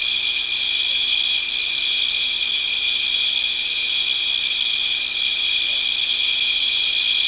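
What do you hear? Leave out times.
Night insect chorus, crickets trilling steadily and without pause as several overlapping high-pitched tones.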